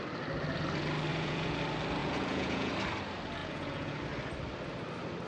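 Motorbike engine running while ridden, with wind rushing over the microphone; a steady engine hum stands out between about a half and two and a half seconds in.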